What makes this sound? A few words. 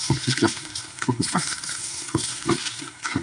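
pouring water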